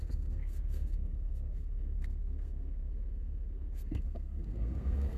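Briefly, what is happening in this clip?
Low rumble of a vehicle driving up a rough unpaved mountain road, heard from the vehicle, with scattered small knocks and crackles from the dirt and gravel surface.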